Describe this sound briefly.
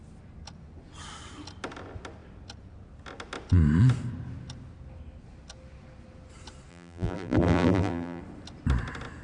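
A few small knocks and creaks in a quiet, echoing hall.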